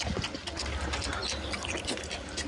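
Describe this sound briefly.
Close-up mouth sounds of eating: wet chewing and lip smacks, many quick clicks in a row over a steady low hum.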